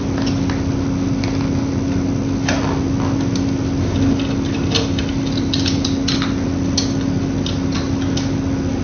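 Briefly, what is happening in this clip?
Scattered small metallic clicks and rattles of hands working the wires and fittings in an electric fan motor's wiring box, over a steady low hum.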